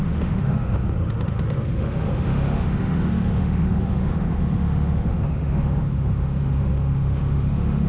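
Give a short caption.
Yamaha Grizzly 700 ATV's single-cylinder four-stroke engine running steadily while riding a dirt trail, its note shifting up and down a little with the throttle.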